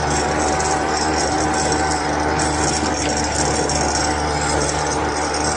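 Quad bike (ATV) engine running steadily, a constant low hum.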